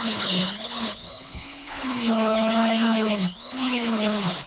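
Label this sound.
rotary tool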